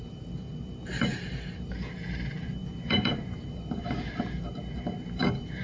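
Ceramic bowl clinking against a plate three times, the loudest in the middle, while thick soup is scraped out of it by hand, with soft rubbing and sliding sounds in between.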